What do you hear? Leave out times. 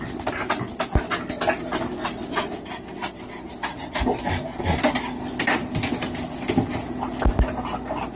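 French bulldog panting.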